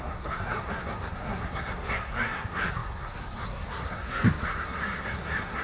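Ducks quacking softly, short calls repeating a few times a second, with one louder, short sound that falls in pitch about four and a half seconds in.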